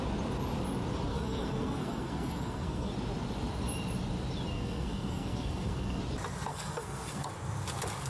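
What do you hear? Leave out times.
Steady outdoor traffic rumble with faint high chirps.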